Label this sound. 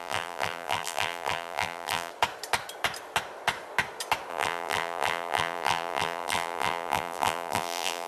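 axe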